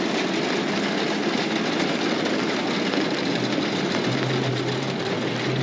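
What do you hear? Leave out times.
Steady rain falling on a wet street: an even hiss of rain and splashing water.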